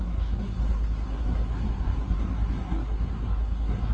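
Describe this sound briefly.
Vehicle engines running nearby.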